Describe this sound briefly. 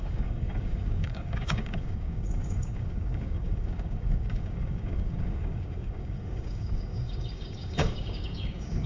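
Steady low rumble of a bicycle ride, wind and tyre noise, with a few short high chirps and a couple of sharp clicks.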